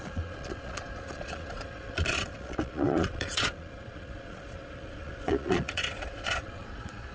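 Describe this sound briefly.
A plastic storage tray and a wooden storage-box panel being handled.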